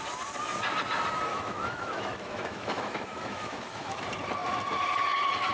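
Big Thunder Mountain Railroad mine-train roller coaster running at speed: the cars rattle along the track amid rushing wind noise, with a held high tone that swells about four and a half seconds in.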